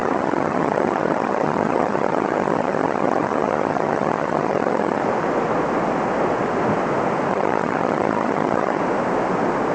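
A steady, even rushing noise with no breaks or changes.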